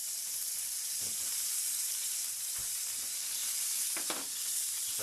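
Minced garlic sizzling in hot oil in a nonstick frying pan: a steady frying hiss that grows slightly louder, with a couple of brief ticks.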